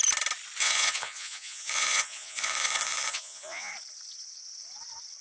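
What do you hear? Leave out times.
A torch hissing steadily against a rusted wheel hub.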